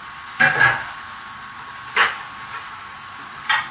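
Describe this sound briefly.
Garlic and ginger sizzling steadily in hot oil in a wok. Over it come a series of sharp metallic clicks and knocks.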